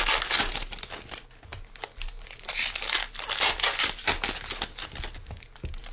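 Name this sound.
card pack wrapper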